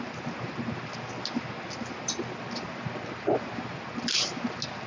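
Fingers pressing and levelling a crumbly granola-style cookie dough in a metal sheet pan: faint scattered clicks and scratches, with a knock about three and a half seconds in and a short scrape soon after.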